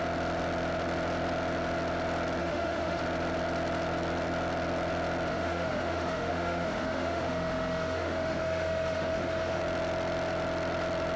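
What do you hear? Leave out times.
RPS Hawk 250 single-cylinder four-stroke motorcycle engine running through a de-catted CRF230 exhaust, cruising at a steady speed with an unchanging pitch, heard close up from a handlebar-mounted camera along with wind noise.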